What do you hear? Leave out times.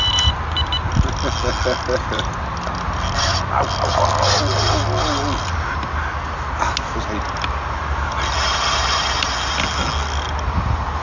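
Steady low rumble of road traffic.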